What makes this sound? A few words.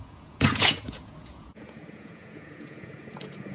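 slime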